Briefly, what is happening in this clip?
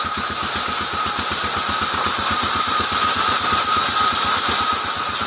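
Large vertical band saw running while a timber beam is fed lengthwise through the blade: a steady machine drone with a fast, even pulsing and a steady high tone over it.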